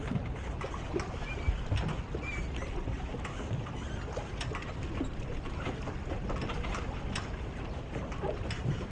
Zürich, Rote Fabrik, Schweiz - Wassersteg
Quietschen des Steges.
Zürich, Switzerland